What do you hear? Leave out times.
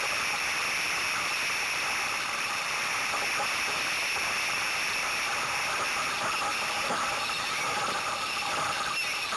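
Steady, loud rushing hiss of water and wind streaming past an F16 catamaran's hull as it sails at speed.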